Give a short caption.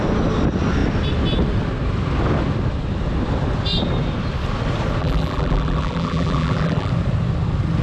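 Yamaha R15's single-cylinder engine running at low city speed, heard from the bike itself.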